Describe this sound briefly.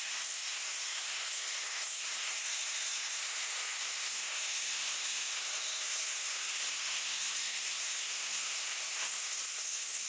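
A power tool running steadily on a tiling job: a loud, even hiss with a faint high whine, and a few faint knocks.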